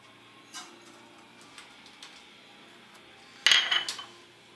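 Chopped garlic frying quietly in olive oil in a pan, with a few light clicks of kitchenware. About three-quarters of the way in there is one loud, sharp clatter with a brief ring, as a dish or utensil is put down.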